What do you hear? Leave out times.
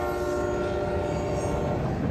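Freight train at a grade crossing.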